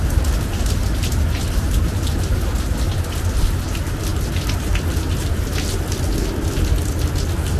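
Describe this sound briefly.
Steady rain falling, with many separate drops ticking sharply on a surface close by.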